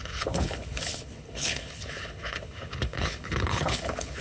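Glossy photobook pages being turned and pressed flat by hand: a few soft paper rustles, the longest and loudest about three and a half seconds in.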